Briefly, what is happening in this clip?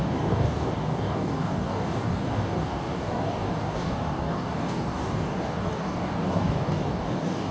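Steady low rumble of outdoor background noise, like distant traffic.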